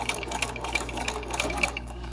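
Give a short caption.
Domestic sewing machine stitching a quarter-inch seam through layered quilting cotton, its motor humming under rapid needle clicks.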